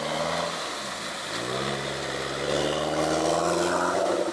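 Nissan Terrano off-road SUV's engine revving as it wades deep through a river: the revs dip about half a second in, climb again, hold high, then ease off near the end.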